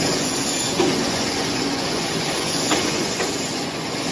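Mainali RB-1 automatic band saw for frozen meat running: a steady hiss over a low hum, with a few light knocks about one and three seconds in.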